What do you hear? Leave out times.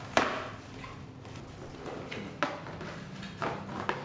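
Handling noises from unpacking and hanging a sheer curtain panel.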